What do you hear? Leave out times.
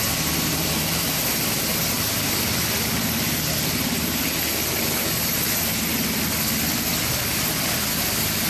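Loud, steady aircraft engine noise.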